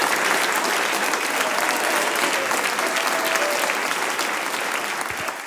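Studio audience applauding, the clapping fading away near the end.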